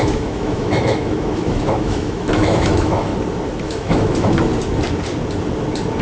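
Interior of a moving D-Train, a converted London Underground D Stock unit: a low running rumble from the carriage with irregular knocks and rattles, loudest about two to two and a half seconds in.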